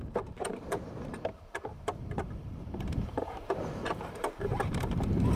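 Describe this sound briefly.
Motorcycle on the move.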